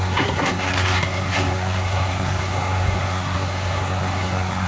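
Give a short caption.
Tigercat tracked feller buncher's diesel engine running steadily as the machine crawls onto a drop-deck lowboy trailer.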